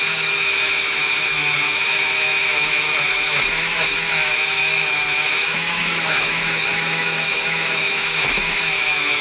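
Handheld rotary tool running steadily with a high whine, its wire-brush bit scrubbing the metal base of a diecast toy car.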